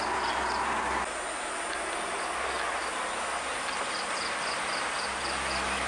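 Steady outdoor background noise that drops suddenly about one and a half seconds in, with a high, rapid chirping of about five chirps half a second in two short runs, one at the start and one past the middle.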